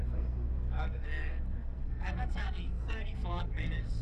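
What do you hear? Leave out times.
Four-wheel-drive bus engine droning steadily, heard from inside the cabin as it drives over sand, with voices over it at intervals.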